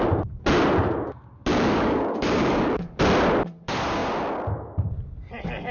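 Six gunshots in steady succession, roughly one every three-quarters of a second, each loud crack trailing off in a long echo.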